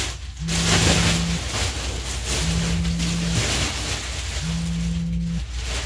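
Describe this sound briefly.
Plastic trash bags and stored junk rustling and shifting as they are rummaged through by hand.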